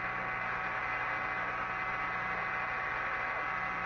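Open radio channel from the spacecraft's air-to-ground downlink: a steady hiss with a low hum and a few faint steady tones, unchanged throughout.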